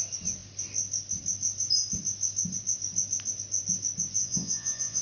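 A steady high-pitched chirping, pulsing about five times a second like an insect, over faint scratches and taps of a marker writing on a whiteboard.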